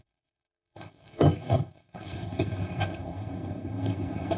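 Mostly quiet: one short knock about one and a half seconds in and a fainter one just after, then faint room hum with a few light taps.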